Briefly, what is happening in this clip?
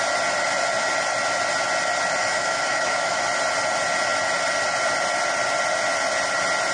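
Heat gun blowing steadily, a constant rush of hot air with a thin high whine, held over a BGA chip on a circuit board to reflow its fatigued solder joints.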